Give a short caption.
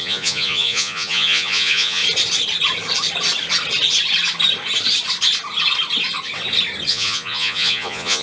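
A flock of budgerigars chattering without a break: a dense, steady mix of rapid squawks and chirps.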